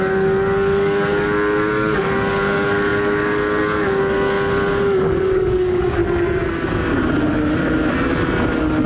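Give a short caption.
BMW S1000RR inline-four engine at race pace, heard from on board.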